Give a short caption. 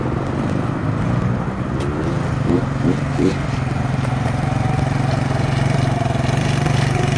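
Utility ATV engine running as it is ridden across loose sand, its pitch rising and falling with the throttle.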